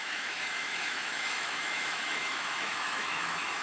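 Electric heat gun blowing steadily on a metal panel coated with liquid powder coat, heating the coating to gel state to cure it; a faint high whine rises over the airflow about midway.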